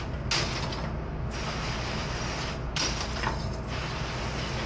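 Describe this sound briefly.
Metal tongs and utensils clinking and clattering as they are handled and dropped into a plastic dish rack, over a steady machinery hum.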